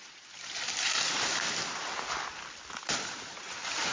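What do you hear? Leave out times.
Machete chopping bamboo stalks.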